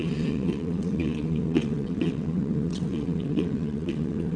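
A person chewing a mouthful of acai bowl with granola, with soft crunching and a few faint clicks, over a steady low hum.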